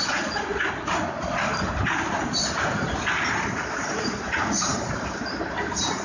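Freight train tank cars rolling past close by. A steady rumble, with irregular sharp clicks from the wheels on the rails.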